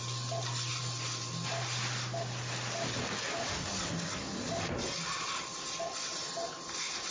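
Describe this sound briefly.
Surgical suction tip hissing steadily as it draws blood and fluid from the open joint. Faint regular short beeps and a low hum run underneath.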